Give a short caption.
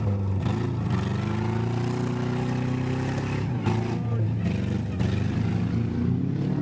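Car engines running hard and revving up and down over and over as two old cars, a Buick and a Saturn, drive around a field and push against each other, with a few sharp knocks.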